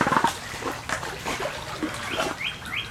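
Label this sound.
water splash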